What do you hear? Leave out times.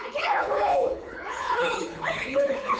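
A group of children talking and calling out over one another, a steady jumble of excited voices with no single speaker standing out.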